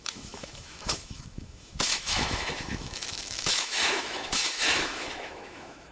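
Shotgun fired three times, the shots about a second and a half and then under a second apart, each with a fading echo. Before them come a sharp snap and rustling as the hunter sits up out of the layout blind.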